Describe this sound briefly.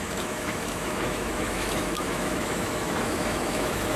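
EF66 electric locomotive hauling a train slowly into a station: a steady rushing noise that grows louder as it nears, with scattered light clicks.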